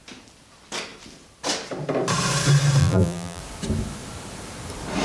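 Wooden sliding cabinet doors being slid along their track: a rubbing slide of about a second and a half that ends in a knock as the door stops, with a lighter knock before it and quieter rubbing after.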